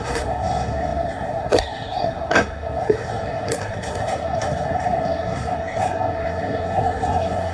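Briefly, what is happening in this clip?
Scattered sharp clicks and taps of a plastic box and glass jars being handled.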